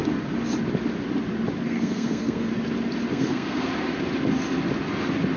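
Nissan car engine running at a steady pitch while driving in gear, heard from inside the cabin with road noise.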